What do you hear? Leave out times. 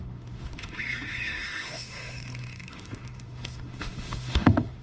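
Kayak paddling: paddle strokes and handling on a fishing kayak.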